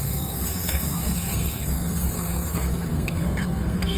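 Steady low hum and hiss of street background noise, with a few light clinks near the end as a steel spatula knocks against the steel pan while vegetables are tipped out.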